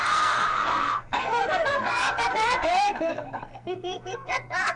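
A woman laughing hard in quick, breathy bursts, after a loud shrill burst in the first second.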